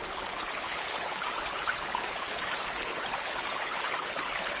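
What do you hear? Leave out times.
A river running.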